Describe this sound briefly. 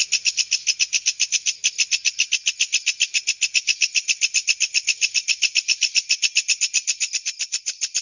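High-pitched, fast and evenly pulsed chirring that runs without a break, from a looped bird-training recording of tengkek buto and walang kecek calls.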